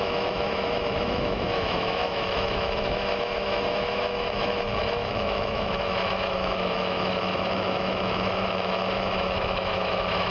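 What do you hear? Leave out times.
A multirotor tricopter's electric motors and propellers whine steadily in flight, heard from the onboard camera, over a rush of air. The pitch wavers slightly as the throttle shifts.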